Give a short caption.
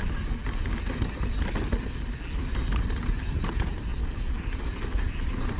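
Mountain bike riding over a rough, rocky jeep trail: a steady low rumble with scattered knocks and rattles as the tyres and bike hit rock.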